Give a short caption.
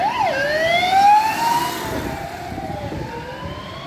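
Fire engine sirens on an emergency run, several overlapping, switching between a fast yelp and a slower rising and falling wail, over the rumble of the trucks' engines.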